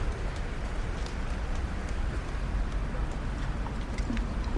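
Town street ambience: a steady low rumble with faint, scattered clicks and taps over it.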